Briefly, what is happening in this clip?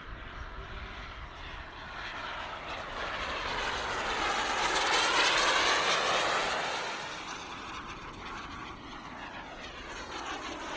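Model turbine engine of a large-scale radio-controlled jet flying past: a steady jet rush with a sweeping, phasing sound.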